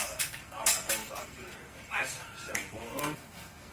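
Sharp metallic clicks and rattles of rifle parts being handled, a quick run of clicks in the first half and fewer after, with a man's voice in between.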